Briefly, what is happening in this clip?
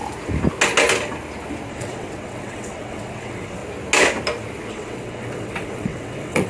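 A few scattered clicks and knocks of kitchen items being handled and set down.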